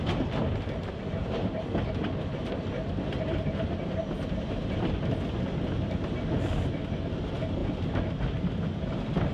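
Manx Electric Railway Vestibuled Saloon No.6, an electric tramcar, running along the line, heard from inside the car: a steady rumble of wheels on rail with scattered clicks and a faint steady hum.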